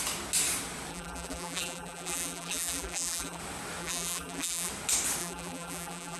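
Hand file scraping along the edge of a small machined insert plate, deburring it: about ten short rasping strokes at uneven intervals.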